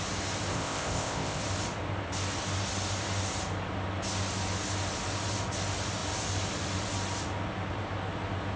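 Paint spray gun hissing in passes, cutting out briefly about one and a half and three and a half seconds in and stopping near the end, over the steady hum of the spray booth's fans.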